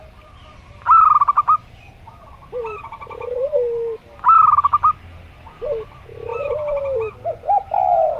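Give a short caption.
Spotted doves, zebra doves and Barbary doves cooing together, their calls overlapping.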